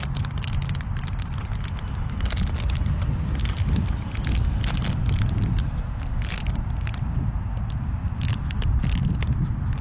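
Crinkling and crackling of a small foil-and-plastic cigar-wrap pouch being pried open with one hand, in irregular bursts of sharp crackles over a steady low rumble on the microphone.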